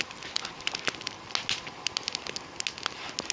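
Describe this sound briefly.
Wood campfire crackling faintly.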